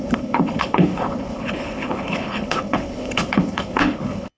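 A plastic card scraping and tapping on a plastic-coated cardboard sheet as two-part epoxy is mixed: a run of irregular sharp clicks and taps that stops abruptly shortly before the end.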